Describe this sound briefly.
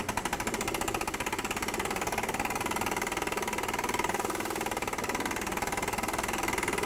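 Hand-cranked star wheels of a rotary bottle-filler's bottle-handling section turning, with a fast mechanical clicking. The clicking starts as a few separate clicks, runs quickly and steadily.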